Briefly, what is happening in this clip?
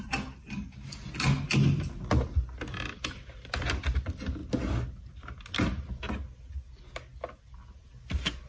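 Irregular knocks, taps and rustles of small objects being handled and set down.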